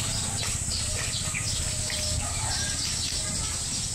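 Birds chirping in short scattered calls over a steady high insect drone, with a low background rumble.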